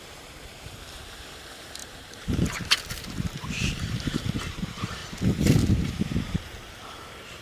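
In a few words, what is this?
wind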